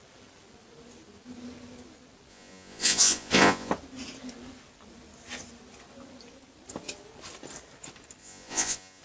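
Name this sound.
wire cutters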